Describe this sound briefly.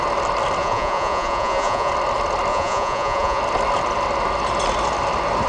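Steady road and wind noise of a ride along a city street, with a low rumble and a constant hum.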